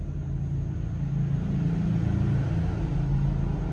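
A small electric motor running with a steady low rumble that swells in the middle.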